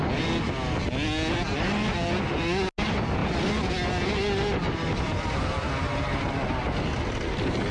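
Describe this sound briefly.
Husqvarna TC65 two-stroke dirt bike engine at race pace, heard from on the bike, its pitch climbing and falling again and again as the throttle is worked through the gears.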